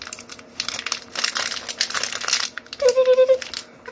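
Plastic wrapper of a Twix bar crinkling as it is handled, a run of quick crackles, followed by a short hum from a voice about three-quarters of the way in.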